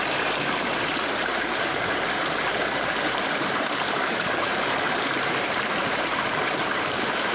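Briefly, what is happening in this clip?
Stream water running steadily, an even rushing with no breaks.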